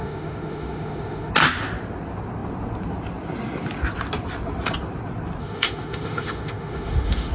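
Manual spring-powered toy BB gun firing a 6 mm BB: one sharp snap about one and a half seconds in, the loudest sound, and a second, quieter snap about five and a half seconds in. Small clicks come between them, and low thumps of the gun being handled come near the end.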